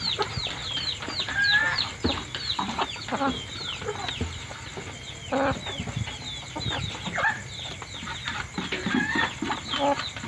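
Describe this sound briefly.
Domestic chickens roosting at night, giving scattered low clucks and murmurs.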